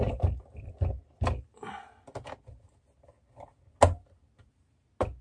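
Irregular clicks and knocks of an induction stove's plastic casing being handled and fitted back together, with a louder sharp click about three and a half seconds in and a run of quicker clicks near the end.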